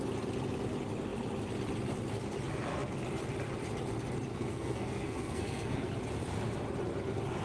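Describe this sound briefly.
Race car engines running in the staging lanes at a drag strip, a steady low drone.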